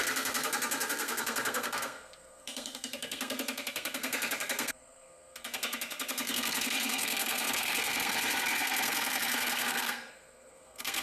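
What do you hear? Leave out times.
Bowl gouge cutting the outside of a bark-on natural-edge bowl blank spinning on a wood lathe.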